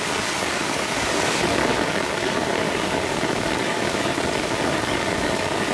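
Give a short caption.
Heavy rain pouring down in a dense, steady hiss.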